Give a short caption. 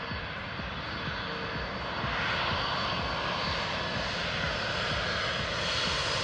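Aircraft engine noise: a steady loud drone of formation flight that swells as a Swiss F/A-18 Hornet jet passes.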